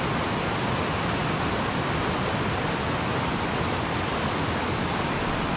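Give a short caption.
Shallow river rapids and a low cascade rushing steadily over rocks.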